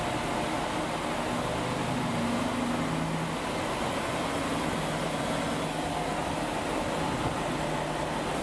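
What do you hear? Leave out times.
Diesel engines of a two-car KiHa 47 and KiHa 125 railcar train idling, a steady low hum.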